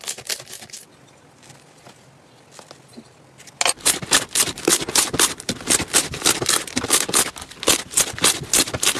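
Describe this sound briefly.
Slime being squeezed and pressed by hand, with rapid clicking and crackling as air pockets pop.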